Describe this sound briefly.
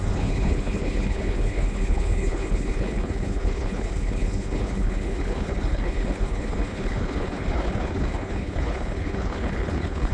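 Helicopter in flight with its doors off, recorded from inside the open cabin: loud, steady rotor and turbine noise with rushing air.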